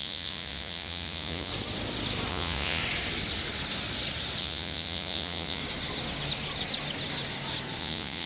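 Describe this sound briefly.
A large flock of baby chicks peeping without pause, a dense chorus of short, high cheeps, with a low rumble underneath.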